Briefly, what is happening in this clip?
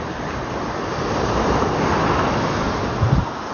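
Ocean surf breaking on a sandy beach: a wave rolls in and breaks.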